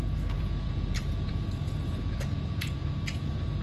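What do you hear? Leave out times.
Close-up eating sounds of someone eating rice by hand.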